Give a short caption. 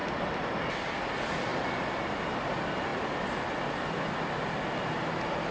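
Steady railway station din under a large train shed: trains standing and running at the platforms, a continuous mechanical rumble and hiss with no single event standing out.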